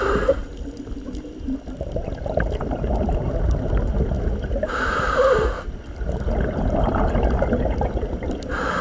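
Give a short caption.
A scuba diver breathing through a regulator underwater.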